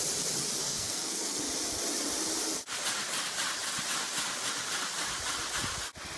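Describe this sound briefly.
Water spraying from a hose onto a car's hood and windshield, a steady hiss of spray spattering on the metal and glass.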